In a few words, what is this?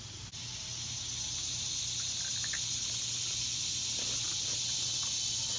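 insects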